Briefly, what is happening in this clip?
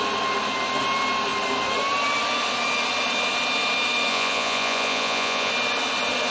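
Electric citrus-juicer attachment on a food processor running, its motor whine wavering and dipping in pitch while an orange half is pressed onto the spinning reamer.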